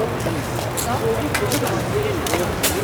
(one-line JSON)
{"title": "朱昌公園, Taipei City - Birdsong", "date": "2014-02-17 17:44:00", "description": "Birdsong, in the Park, Traffic Sound, Children's play area\nPlease turn up the volume\nZoom H6 M/S", "latitude": "25.06", "longitude": "121.54", "timezone": "Asia/Taipei"}